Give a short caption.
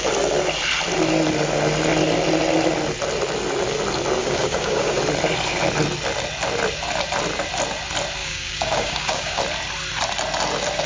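Small 3 V DC motors driving a plastic gear train and a propeller on a 2 mm shaft, running with a steady high-pitched gear whine.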